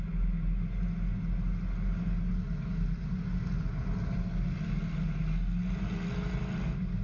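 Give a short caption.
Hobby stock race car engine running hard at racing throttle, heard from a hood-mounted camera, with the engines of the pack around it. The engine note climbs several times as the car accelerates.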